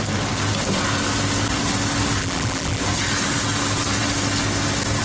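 Chili sambal frying in oil in a pan, giving a steady sizzling hiss, with a steady low hum underneath.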